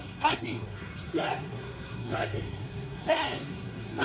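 A person's voice giving short, falling-pitched calls about once a second, in the rhythm of exercisers doing jump-squat reps.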